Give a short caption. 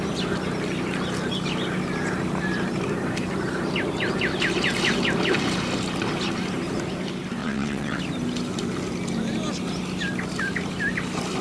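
A hooked silver carp splashing and thrashing at the surface close to shore while it is played on a spinning rod, over a steady low hum.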